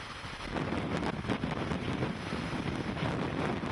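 Hurricane Gustav's gusty wind rushing and buffeting the microphone, growing louder about half a second in.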